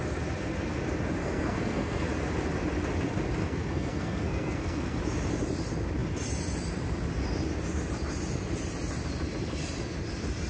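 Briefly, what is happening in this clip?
Freight train cars (tank cars, boxcars and gondolas) rolling past close by, their steel wheels running on the rails with a steady, continuous rumble.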